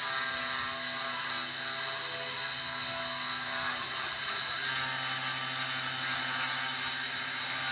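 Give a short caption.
Homemade CNC router engraving fibreboard: the spindle runs with a steady high whine as the bit cuts the groove.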